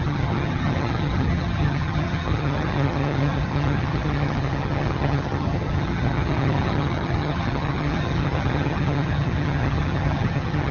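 Drilling rig machinery running: a steady low mechanical din with no distinct starts or stops.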